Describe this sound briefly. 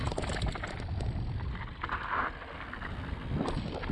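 Wind buffeting the GoPro's microphone on a fast mountain-bike descent, over the rumble of tyres on the dirt trail and constant rattling knocks from the Radon Swoop 8.0 AL enduro bike.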